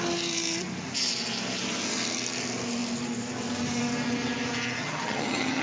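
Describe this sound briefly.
A pack of race cars passing at speed, their engines running loudly together, with engine notes rising and falling as they go through the gears.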